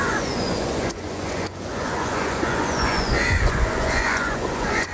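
Steady rushing wind noise on the microphone, with crows cawing now and then and a bird's high falling whistle near the start and again about three seconds in.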